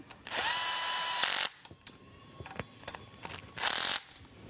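Powered screwdriver motor whirring for about a second as it drives an end-cap screw into the exhaust muffler. Its pitch rises quickly, then holds steady. Light clicks and a short noisy burst of tool handling follow.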